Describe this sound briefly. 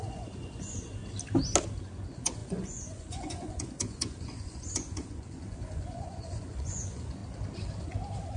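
Birds calling.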